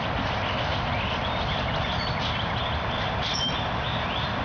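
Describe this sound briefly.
Outdoor background: a steady rush of noise with scattered short bird chirps.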